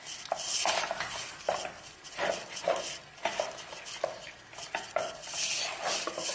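Hands kneading and turning raw chicken pieces in a plastic bowl, working in a wet spice and herb marinade, with irregular soft knocks and rustles.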